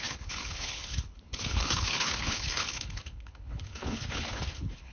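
Shoebox wrapping paper and tissue paper rustling and crinkling as hands pull it back from around a pair of sneakers, in long stretches with a short pause about one and a half seconds in, fainter and choppier near the end.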